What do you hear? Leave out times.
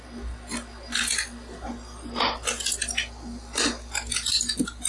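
Two metal spatulas chopping and scraping whipped cream and blueberries on the steel plate of a rolled-ice-cream cold plate: irregular taps and scrapes of metal on metal.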